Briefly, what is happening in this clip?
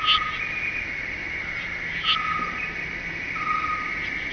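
Nature ambience.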